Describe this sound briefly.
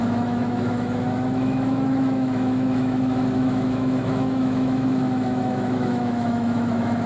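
Tractor-driven single-row forage harvester running steadily while it chops standing maize and blows the chopped silage out through its spout. The sound is a loud, steady droning hum whose pitch wavers slightly up and down.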